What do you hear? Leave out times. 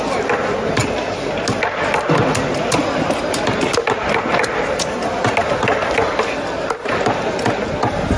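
Large knife scraping the scales off a whole trevally.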